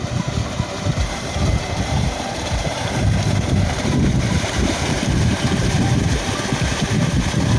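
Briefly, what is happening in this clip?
Water gushing from the outlet pipe of a trolley-mounted solar pump into a flooded paddy field.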